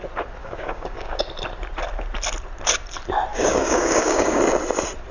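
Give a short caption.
Close-miked eating of noodles in broth.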